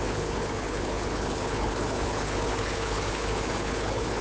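Wheat thresher running steadily with a constant mechanical hum, as threshed wheat grain pours from its outlet chute.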